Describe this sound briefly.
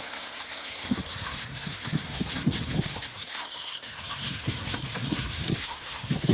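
Small garden fountain jet splashing and trickling steadily over a mound of ice crystals in a frozen pond. Low rumbles come and go several times.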